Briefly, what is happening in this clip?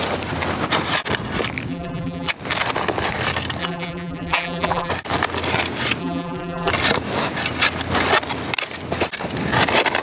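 Steel shovel blade digging slowly into rocky, gravelly soil: irregular scrapes and crunches of the blade against stones and dirt, over a steady low hum.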